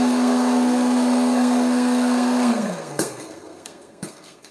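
Silvercrest 1200 W hot-air popcorn maker running with a steady hum, then switched off near three seconds in, the hum falling in pitch as the fan winds down; a few sharp clicks follow. The batch is nearly all popped.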